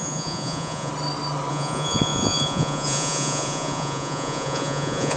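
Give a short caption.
Go-Ahead London SE62, an Alexander Dennis Enviro200 single-deck bus, pulling in to a stop with its diesel engine running steadily at low revs and faint high brake squeals.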